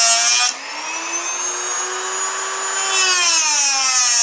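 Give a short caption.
Dremel rotary tool with a cut-off wheel grinding off the protruding tips of steel drywall screws.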